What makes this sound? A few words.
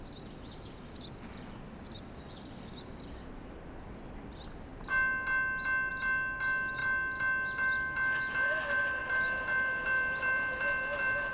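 crossing bell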